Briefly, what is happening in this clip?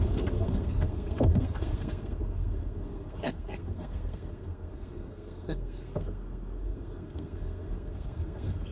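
Land Rover LR4 heard from inside the cabin, creeping along a rutted mud trail: a steady low rumble of engine and tyres, with scattered knocks and light rattles as it rolls over the ruts.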